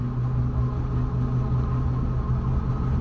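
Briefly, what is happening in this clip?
A tram running, heard from inside the passenger car: a steady low rumble with faint whining tones that come and go.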